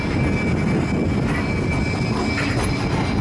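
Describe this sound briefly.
Blackpool's Bombardier Flexity 2 articulated tram running along street track: a steady rumble with a thin, steady high whine above it.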